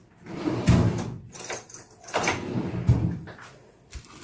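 Kitchen handling noises at the counter: a sharp knock about a second in, then a couple of seconds of rubbing and shuffling, and another dull knock near the three-second mark.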